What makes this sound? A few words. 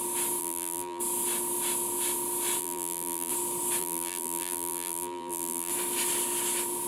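airbrush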